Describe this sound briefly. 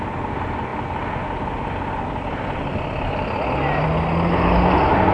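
City street traffic passing a moving bicycle: motor-vehicle engines and tyre noise.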